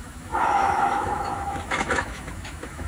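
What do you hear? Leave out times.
Mostly quiet.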